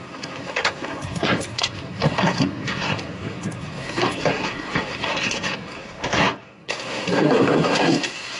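Camping gear being shifted and pulled out of a pickup truck bed under a camper shell: a series of knocks and clatters, with the loudest thump about six seconds in, then a longer rustling scrape as a fabric bag slides out over the bed.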